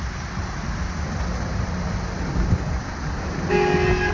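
Steady low rumble of a traffic jam of cars running at a crawl. Near the end a car horn honks once, a short single toot of under a second.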